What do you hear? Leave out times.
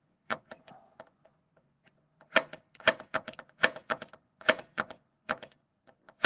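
Sharp metallic taps on the truck's sheet-metal door pillar, about a dozen at uneven intervals, each with a short ring: a small starter hole being tapped into the bared metal for a grounding-strap screw.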